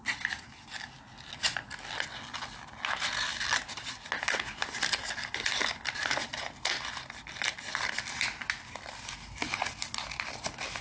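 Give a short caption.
Paper rustling and crinkling as hands fold and crease a sheet of origami paper. Irregular sharp crackles come as the folds are pressed down.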